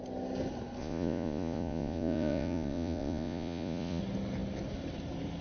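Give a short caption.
KiHa 48 diesel railcar's engine running while the railcar stands.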